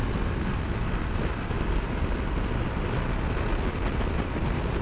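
Steady wind noise buffeting the microphone on a Honda CB200X motorcycle cruising at highway speed, around 105 km/h, with its 184.4 cc single-cylinder engine running underneath.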